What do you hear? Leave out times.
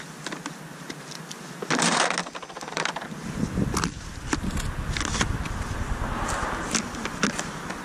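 Rubber hockey pucks being dropped, set down and pushed around on a plastic shooting pad, with a hockey stick tapping among them: a long, irregular run of sharp clacks and knocks.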